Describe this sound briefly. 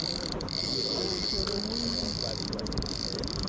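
Spinning reel being cranked to retrieve a drop-shot rig: a steady, fast whir with rapid clicking from the reel.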